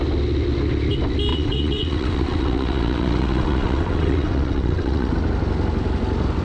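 Triumph motorcycle engine running at highway speed under heavy wind rush on the microphone. About half a second in, a horn gives four quick, short, high beeps.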